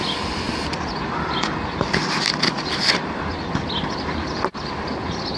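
Steady wind noise in the open, with a few sharp clicks, the loudest about four and a half seconds in, and faint high chirps.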